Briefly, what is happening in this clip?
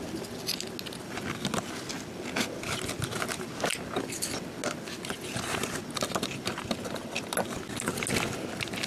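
Small plastic toy-train parts being handled and fitted together by hand, with scattered clicks, taps and rustling as the speaker and chassis are pressed into the body.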